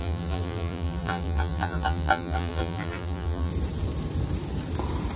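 Omelette frying quietly in a non-stick frying pan over a gas burner, a low steady sizzle, with a few light clicks of chopsticks against the pan between about one and two and a half seconds in.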